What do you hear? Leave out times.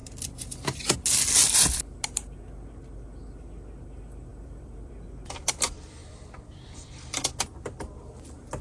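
Scattered clicks and short rustling bursts from hands handling a car's interior trim and controls, over a steady low hum.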